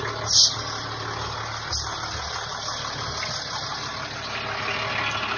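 Truck camper's engine idling while its air system lets out three short, sharp hisses of escaping air in the first two seconds, then only the steady idle. The owners cannot place the air noise.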